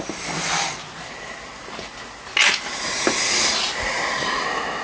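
Galvanized sheet-metal duct panels being handled and fitted: a few light clicks, then one sharp metallic knock about two and a half seconds in, with rustling, scraping noise of the metal before and after it.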